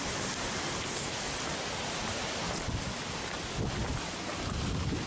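Steady rush of a river flowing over rocks, an even hiss. A low rumble rises in the last second or so.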